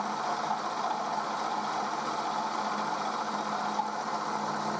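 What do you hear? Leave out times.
1938 Bridgeport M-head milling machine taking a roughing cut with an end mill turning at about 1000 RPM, cutting steadily through a metal cylinder block under flood coolant. A loud, even whirr of spindle and cutter.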